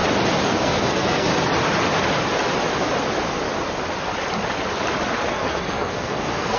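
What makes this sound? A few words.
water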